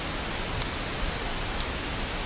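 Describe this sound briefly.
Computer mouse buttons clicking as strokes are drawn by hand in a paint program.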